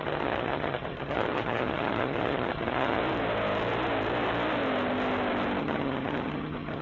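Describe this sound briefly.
Engine of an off-road vehicle being ridden hard, its revs rising and falling over and over, with wind rushing over a helmet-mounted microphone.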